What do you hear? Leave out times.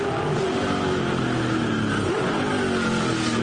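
Ford V8 Supercar's V8 engine heard from inside the cockpit under full race load. It revs high through an upshift early on.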